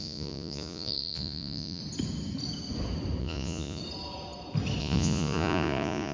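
Basketball game in an echoing sports hall: the ball bouncing and players' sneakers squeaking and thudding on the wooden court, with a louder burst of play about four and a half seconds in.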